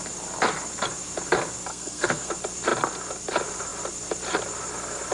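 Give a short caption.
A corded desk telephone being handled: the receiver lifted and a number dialled, heard as a run of short, irregular clicks and knocks.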